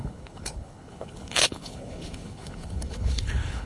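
Small clicks and clinks of a camera lens filter being handled, with one sharper click about one and a half seconds in, over a low rumble.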